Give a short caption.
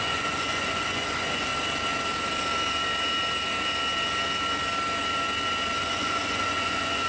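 Cabin noise inside a CH-53E Super Stallion heavy transport helicopter: a loud, steady drone of rotor and turboshaft engines, with several high, constant whine tones running through it.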